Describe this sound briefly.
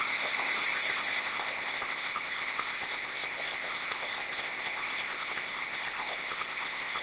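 Creek water trickling and running, picked up by a trail camera's microphone.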